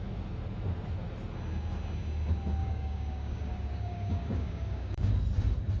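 Tram running, a steady low rumble of wheels and running gear heard from inside the car, with a faint falling whine in the middle. The sound breaks off abruptly about four and a half seconds in and comes back louder.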